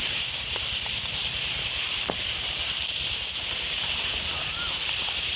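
Leaves and stalks of a sorghum field rustling and brushing as someone pushes through them, over a steady hiss and uneven low thumps of movement, with scattered small clicks and one sharp click a little under halfway through.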